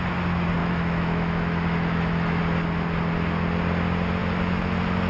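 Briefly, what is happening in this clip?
Vehicle engine heard from on board at road speed over heavy road and wind noise.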